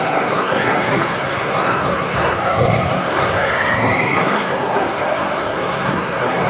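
Several electric RC off-road buggies racing together, their motors whining in overlapping pitches that rise and fall as they accelerate and brake, in an echoing hall. A single knock about two and a half seconds in.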